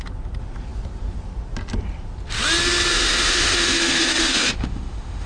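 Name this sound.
drill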